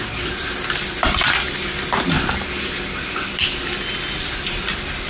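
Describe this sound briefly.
Hard plastic Beyblade launcher parts clicking and knocking as they are handled and fitted together.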